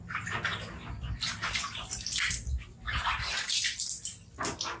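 Water splashing and dripping as a wet baby monkey is washed by hand, in a string of short, irregular splashes.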